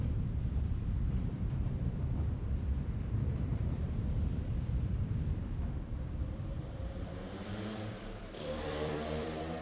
stereofeldaufnahmen im mai 08 - mittags
project: klang raum garten/ sound in public spaces - in & outdoor nearfield recordings
venloerstrasse, bahnunterführung, 8 May, 20:52